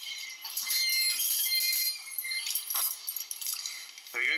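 Steel surgical instruments (forceps and artery clips) clinking and clattering against each other, with short metallic rings; the clatter is busiest in the first two seconds, then single clicks follow.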